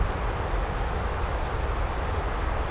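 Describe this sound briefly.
Wind blowing on the microphone: a steady low rumble with a hiss above it.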